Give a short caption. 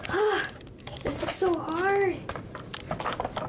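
Handling noise from a phone camera being repositioned and fiddled with: an irregular run of clicks, taps and knocks.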